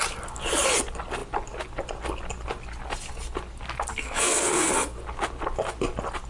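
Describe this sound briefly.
Close-miked slurping of shrimp noodle soup noodles, with wet chewing and mouth clicks throughout.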